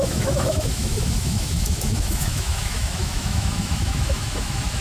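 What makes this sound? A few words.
bow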